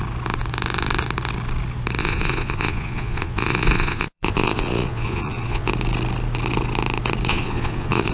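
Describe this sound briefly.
Domestic cat purring, a steady rapid rumble.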